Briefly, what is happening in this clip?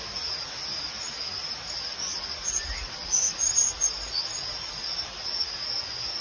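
Crickets chirping: a steady high trill runs throughout.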